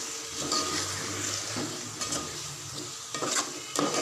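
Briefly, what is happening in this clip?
Metal slotted spoon stirring chicken, tomatoes and ground spices frying in oil in a pot, scraping and clinking against the pot again and again over a steady sizzle: the masala being mixed and fried (bhunai).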